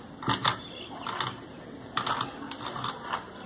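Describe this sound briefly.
Scattered irregular clicks, taps and light rattles of metal and plastic parts being handled as a flexible shaft attachment is screwed onto a mini rotary grinder. The motor is not running.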